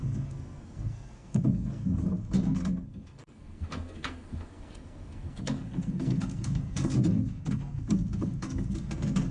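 Clicks and rattles of cables and parts being handled inside an open desktop PC case during repeated boot attempts on a machine that will not power on. Under them runs a low pitched drone that comes and goes.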